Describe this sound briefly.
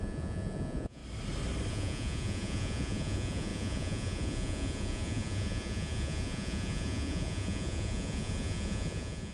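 Airbus H125 helicopter's turbine whine and rotor noise, heard from inside the cockpit.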